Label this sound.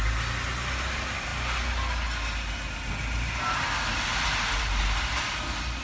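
backup alarm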